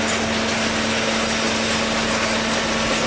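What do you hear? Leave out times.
Cardboard baler running, a steady machine noise with a constant low hum.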